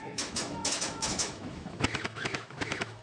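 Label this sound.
airsoft gun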